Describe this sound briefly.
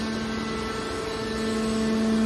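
The hydraulic power unit of a scrap steel wire baler runs with a steady hum while the compressed wire bale is pushed out.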